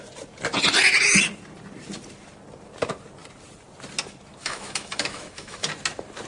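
Light clicks and knocks of items being handled on lab shelves, with one short breathy burst about half a second in.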